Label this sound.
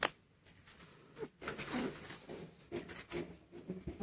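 baby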